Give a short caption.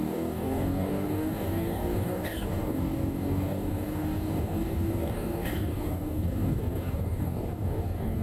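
Ruf CTR 'Yellow Bird''s twin-turbo flat-six, heard loud from inside the cabin at racing speed, its pitch climbing under acceleration and dropping with each gear change and lift. Several times a brief high whistle falls in pitch.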